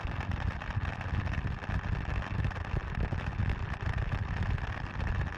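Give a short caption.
Motorcycle running steadily at road speed, heard from on the bike: a constant engine drone mixed with wind rushing over the microphone.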